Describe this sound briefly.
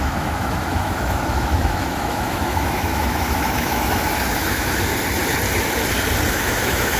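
Steady rushing noise of water falling in a waterfall fountain into its pool, with low wind rumble on the microphone.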